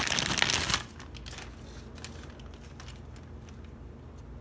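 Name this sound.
plastic bag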